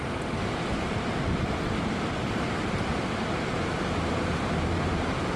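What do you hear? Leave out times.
Water pouring over a lowhead dam and churning in the hydraulic below, a loud steady rushing noise with wind buffeting the microphone.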